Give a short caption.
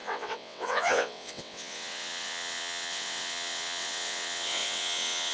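Bosch hot-air heat gun blowing, a steady fan-and-air rush with a faint whine, shrinking heat-shrink tubing over soldered wire splices.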